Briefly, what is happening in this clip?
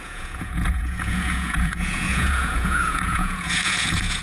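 Wind buffeting a GoPro microphone as a snowboard slides down a groomed piste, with the board's edge scraping and hissing over the snow.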